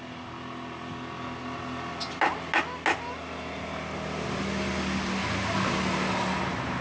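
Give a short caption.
A motor vehicle's engine running in the background, getting steadily louder.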